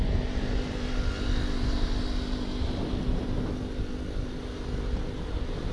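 Steady engine and road noise from a moving vehicle: a continuous low rumble with a faint steady engine hum.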